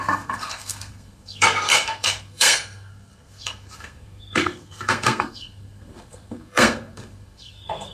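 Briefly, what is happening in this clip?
Kitchen handling sounds: irregular clinks and knocks of dishes and utensils being set down and moved.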